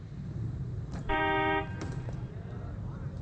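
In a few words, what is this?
car horn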